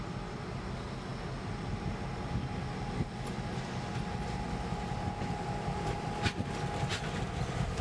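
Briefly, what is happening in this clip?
A pair of EMD diesel locomotives, a GP38-2 and a GP40-2, roll slowly past close by with their engines rumbling steadily and their wheels clicking over the rail joints.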